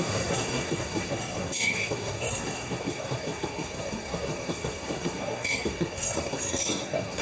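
Electric hydraulic power pack running: the motor and pump give a steady hum with a fast, even pulsing. Several sharp metallic clicks and clinks come through, the loudest about 1.5 seconds in and about 5.5 seconds in.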